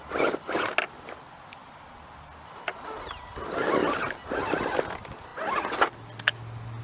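Short bursts of whirring and scraping from an Axial SCX10 RC rock crawler being driven in brief stabs of throttle, its tyres working against dirt and rock, with a few sharp clicks between the bursts.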